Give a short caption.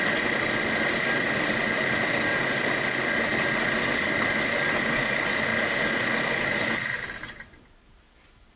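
Milling machine spindle switching on suddenly and running steadily with a constant high whine as it drills the guide hole in an AR-15 lower receiver.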